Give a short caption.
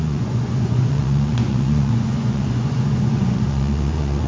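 Steady low machine hum from shop equipment, with a few faint clicks from hands working at the lathe's pilot-light sockets.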